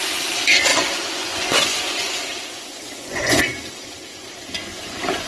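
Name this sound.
frying food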